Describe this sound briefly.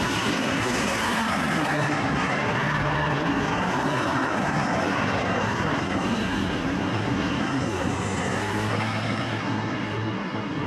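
Street traffic with a city bus coming closer and going past.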